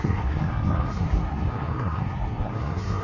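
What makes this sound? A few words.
reversing alarm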